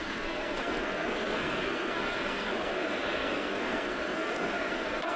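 Coal forge fire under forced air, a steady rushing roar with a faint motor whine from the blower, while a railroad spike heats to a glow. A light tap sounds near the end.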